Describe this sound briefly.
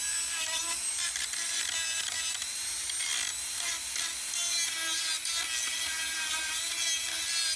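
Corded handheld rotary tool with a sanding drum running steadily with a high whine while it sands the edge of a plywood cutout.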